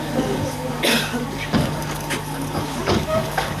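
Background noise of an auditorium full of seated children: a steady low hum with a few scattered short knocks, and a loud cough-like sound about a second in.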